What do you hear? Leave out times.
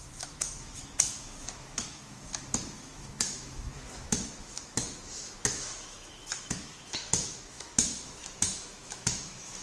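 Playing cards dealt one at a time off a deck onto a leather ottoman into piles.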